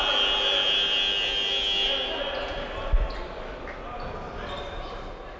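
Arena scoreboard horn sounding once, a steady buzz of about two seconds that rings on briefly in the hall as it stops, signalling a substitution. A single thump, a basketball bounce, comes about three seconds in.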